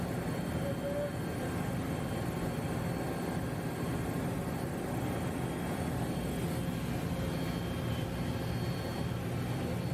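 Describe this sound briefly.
Matsuura CUBLEX-42 5-axis CNC machining center cutting a part under flood coolant: a loud, steady wash of spindle, cutting and coolant-spray noise with faint steady whines over it.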